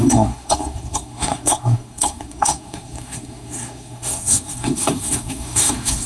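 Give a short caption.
Close handling sounds.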